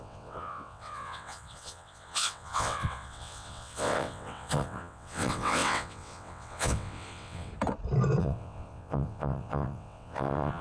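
Raw goose being cut up on a wooden cutting board: knife cuts, then a cleaver chopping through the carcass, giving sharp knocks on the board mixed with bone cracking, starting about two seconds in.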